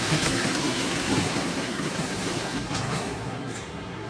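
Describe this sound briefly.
Model diesel locomotives and freight cars running on a model railroad track: a steady rumble and rattle of motors and wheels, with a few sharp clicks.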